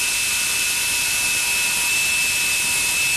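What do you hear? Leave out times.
Benchtop bandsaw running steadily with a constant hum while it cuts out small wooden bow tie splines.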